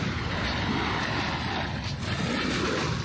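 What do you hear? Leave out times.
Small waves breaking and washing up on a sandy shore, with wind rumbling on the microphone.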